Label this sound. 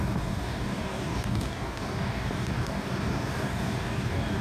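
background noise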